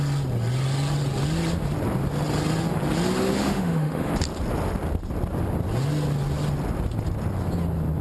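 Jeep Grand Cherokee engine revving hard under full throttle on a dirt course. Its pitch climbs and drops several times as the driver works the throttle and shifts, over a steady rush of wind and tyre noise.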